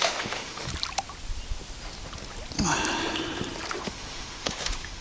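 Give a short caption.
Inflatable boat being rowed: scattered oar splashes and knocks against the hull.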